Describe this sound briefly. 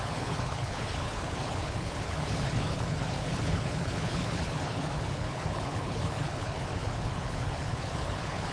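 Ocean surf rolling in and breaking onto rocks, a steady, continuous rush of water with a deep low rumble beneath it.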